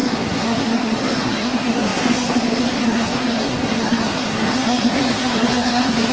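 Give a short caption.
Double-stack container well cars of a BNSF intermodal freight train rolling past, their steel wheels giving a loud, steady rumble on the rails with a constant low hum. Faint high-pitched wheel squeals come and go.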